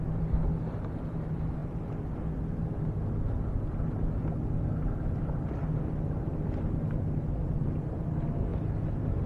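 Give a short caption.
Steady low drone of a distant motorboat engine over the water, with wind on the microphone.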